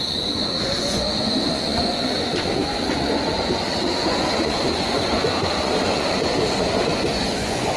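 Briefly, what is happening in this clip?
Hamburg U-Bahn DT5 train pulling away and speeding up: its traction motors whine, rising steadily in pitch, while the wheels clatter on the rails, growing louder.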